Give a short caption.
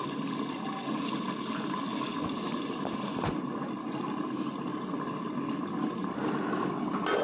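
Duck and potato curry boiling in a pan, a steady bubbling with scattered pops and spits.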